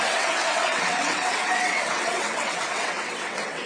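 Large audience applauding, easing off slightly toward the end.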